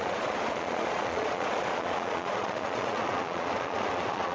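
Water rushing steadily down a small stream waterfall in a garden, a constant even rush.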